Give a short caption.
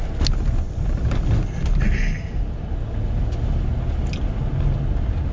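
Steady low rumble of a four-wheel-drive vehicle's engine and tyres on a slushy, snow-covered road, heard from inside the cabin.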